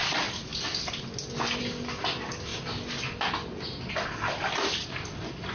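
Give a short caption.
Water thrown from a container splashing onto a motor scooter and a wet tiled floor, in irregular splashes over a steady wash of water noise.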